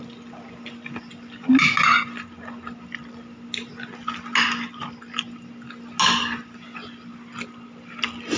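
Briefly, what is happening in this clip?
Someone eating.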